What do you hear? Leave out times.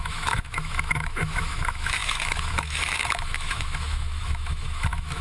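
A windsurfing board planing fast over choppy water: wind buffeting the microphone in a loud, ragged rumble over the hiss of rushing water, with bursts of spray hitting several times.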